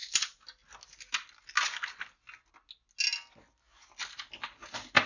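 Packaging being handled and pulled off a new nonstick frying pan: a series of short, irregular rustling and crackling noises with small gaps between them.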